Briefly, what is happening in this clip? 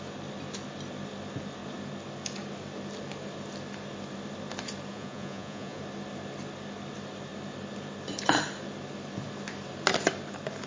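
Eating by hand from a ceramic plate: fingers working rice against the plate and chewing.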